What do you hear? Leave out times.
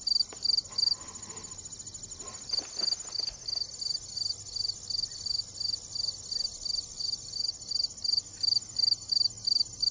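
Insect chorus from the grass.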